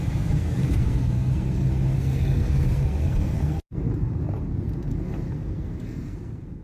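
Steady low road and engine rumble of a car driving in city traffic, heard from inside the cabin. It drops out for an instant about three and a half seconds in and fades away near the end.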